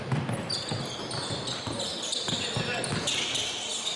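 A basketball being dribbled and players' sneakers thudding and squeaking on a hardwood gym floor during a fast break, a series of short thuds with a few sharp high squeaks.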